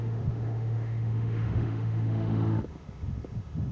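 A motor running with a steady, even hum that cuts off suddenly just before three seconds in, followed by a few soft low knocks.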